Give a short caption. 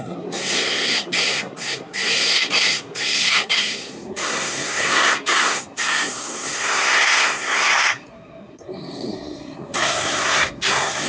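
Siphon-feed airbrush spraying paint.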